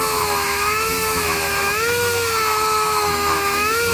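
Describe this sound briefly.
Dual-action orbital sander whining as it sands body filler on a repaired quarter-panel seam.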